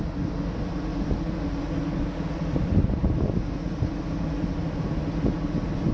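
Wind buffeting the microphone on an open ship's deck, over a steady low hum of the ship's machinery.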